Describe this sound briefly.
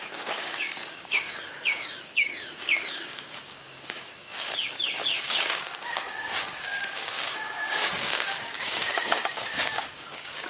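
Footsteps rustling and crunching through dry leaves and weeds, irregular and close. A bird calls in the background in short runs of quick chirps, several times.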